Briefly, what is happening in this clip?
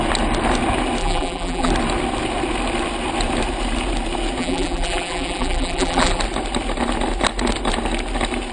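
Continuous wind rush and tyre noise on a mountain bike riding fast downhill on a loose gravel track, recorded by a camera on the bike.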